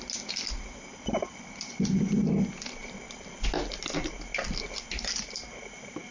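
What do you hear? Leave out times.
Plastic toy keys on a wire ring clicking and rattling as they are handled and tried at the doors of a toy garage: scattered light clicks.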